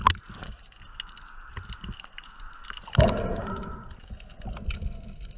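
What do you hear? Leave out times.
Water sloshing and splashing around a diver at the surface, with scattered clicks.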